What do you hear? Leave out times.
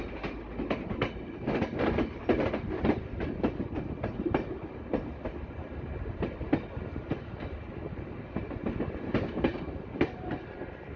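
Passenger train coaches rolling along, wheels clacking over rail joints with a steady rumble, heard from an open window of the moving train.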